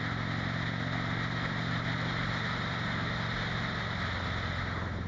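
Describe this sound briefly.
Harley-Davidson motorcycle's V-twin engine running at road speed, heard from the rider's seat with wind rushing over the microphone. The engine note shifts down and back up several times as the throttle changes.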